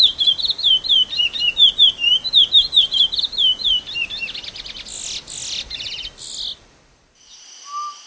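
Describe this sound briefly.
Chestnut-bellied seed finch (curió) singing: three long, fast, warbling phrases with pauses between them.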